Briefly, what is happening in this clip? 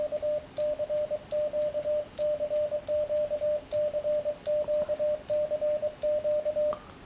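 Elecraft K3 transceiver's CW sidetone: Morse code sent by hand on a key, one tone switched on and off in dots and dashes, with the key's contacts clicking at each stroke. It follows a moment of receiver hiss through a narrow CW filter.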